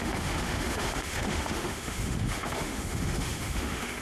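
Ibis Ripmo mountain bike rolling fast down a dirt singletrack: tyres on dirt with scattered small clicks and rattles from the bike, under heavy wind noise on the camera microphone.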